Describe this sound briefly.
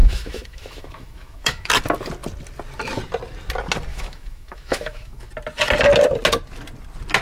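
Irregular knocks, scrapes and clatter of loose wooden boards and household junk being pushed aside and stepped through.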